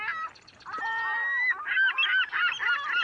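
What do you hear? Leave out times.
A flock of geese honking, many calls overlapping into a dense chorus.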